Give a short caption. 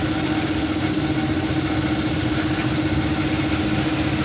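Air compressor running steadily with a constant hum, supplying air to a paint spray gun.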